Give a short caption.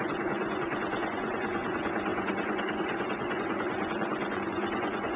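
Domestic sewing machine running steadily while free-motion quilting, the motor and needle going at an even speed.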